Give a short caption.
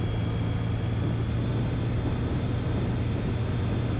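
Honda ST1300 Pan European's V4 engine running steadily at road speed, under a constant rush of wind and road noise.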